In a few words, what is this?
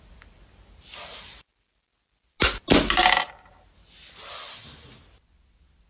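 air pistol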